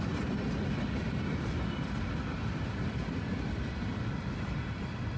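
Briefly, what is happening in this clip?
BNSF manifest freight train's empty flatcars and gondolas rolling past.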